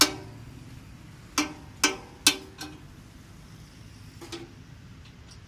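Sharp metallic knocks on the steel frame of a platform weighing scale, each ringing briefly: four loud ones in the first three seconds, then two fainter ones, over a steady low hum.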